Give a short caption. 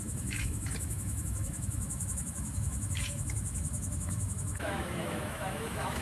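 Insects trilling with a rapid, even, high-pitched pulsing over a low steady rumble.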